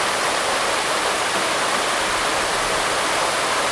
五峰旗瀑布, Jiaoxi Township, Yilan County - Waterfalls and Stream
Waterfalls and rivers
Zoom H2n MS+ XY
Jiaoxi Township, Yilan County, Taiwan, 7 December 2016, 10:54